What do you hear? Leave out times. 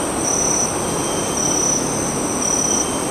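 Tropical forest insects calling.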